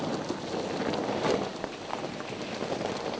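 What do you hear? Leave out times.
Volkswagen Touareg's tyres rolling slowly over loose gravel and stones, crunching with many small clicks and pops of stones under the tread.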